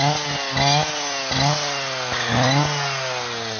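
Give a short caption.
Husqvarna 545RXT brushcutter's two-stroke engine driving a saw blade through brushwood stems, revved up and eased off over and over.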